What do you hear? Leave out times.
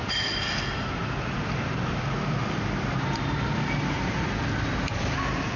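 Steady traffic rumble of a busy street.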